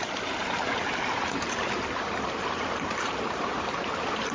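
Hydraulic ram pump's waste valve slamming shut four times, a sharp knock about every second and a half, over the steady rush of the creek. The pump is hitting hard: with the delivery pipe shut off it runs at full pressure, and the whole system jars each time the waste valve closes.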